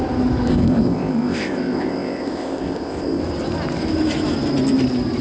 Sound effects > Vehicles
19tram tostopintown
A tram is slowing down towards stopping. Recorded in Tampere with a Samsung phone.
traffic, tram, public-transport